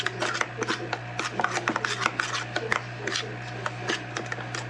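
A metal spoon stirring and scraping a thick mayonnaise-based tartar sauce in a small bowl, giving quick irregular clicks and scrapes against the bowl.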